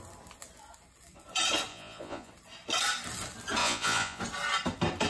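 Metal kitchen utensils clinking and clattering against pots and dishes: several separate sharp clinks with brief ringing, starting about a second in and bunched in the second half.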